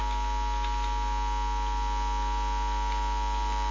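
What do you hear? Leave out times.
Steady electrical mains hum on the recording, a low buzz with a thin whine near 1 kHz, with a few faint clicks scattered through it.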